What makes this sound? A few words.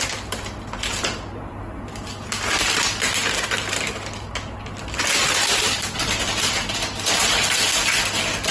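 plastic packet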